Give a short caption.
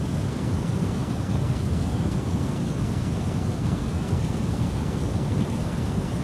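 Steady, unchanging rain-like noise with a deep rumble underneath.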